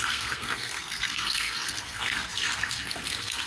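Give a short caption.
Steady running water with a fine, even splashing hiss.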